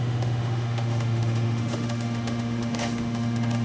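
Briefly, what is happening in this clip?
Land Rover 4x4's engine running hard at steady raised revs while the vehicle works through deep mud, the note shifting a few times.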